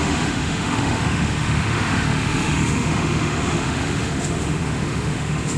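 Steady low rumbling outdoor background noise, with a few faint, very high short chirps in the second half.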